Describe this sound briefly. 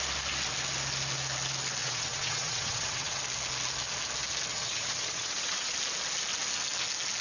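Heavy downpour: a steady, dense hiss of rain falling on grass, soil and trees.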